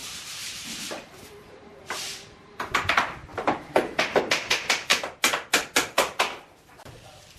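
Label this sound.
hammer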